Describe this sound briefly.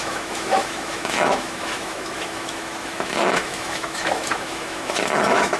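Paintbrush dabbing and scrubbing oil paint onto a canvas stretched on an easel.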